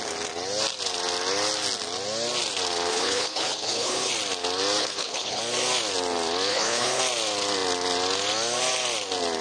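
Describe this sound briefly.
Alpina Star 55DP two-stroke petrol brushcutter running at working speed, its 3 mm square nylon line cutting tall grass and weeds.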